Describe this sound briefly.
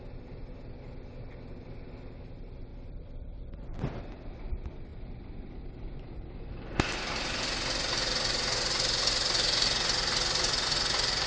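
Karosa 700-series bus's rear-mounted diesel engine running.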